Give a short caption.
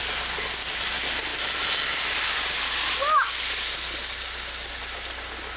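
Toy electric train running around its track.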